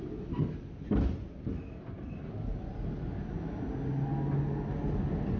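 R46 subway train pulling out of a station: a steady low rumble of wheels and motors, with one sharp knock about a second in.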